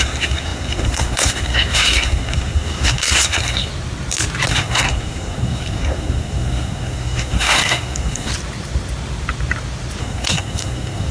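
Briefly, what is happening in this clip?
Hands pulling apart a soil-caked gerbera clump: scattered rustles and soft tearing of roots with crumbling soil.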